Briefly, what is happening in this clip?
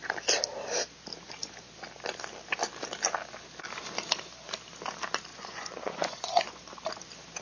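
Close-miked human chewing of soft food, a mouthful of potato salad: a continuous, irregular run of wet mouth sounds and small sharp clicks.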